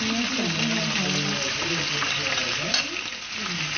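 Marinated pork slices dropped into hot oil in a nonstick frying pan, sizzling steadily, with a few sharp clinks of the metal serving spoon near the end.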